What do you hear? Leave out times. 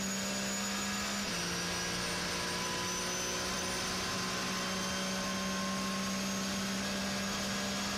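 Porsche 911 GT3 Cup's naturally aspirated flat-six race engine heard from inside the cockpit at full throttle.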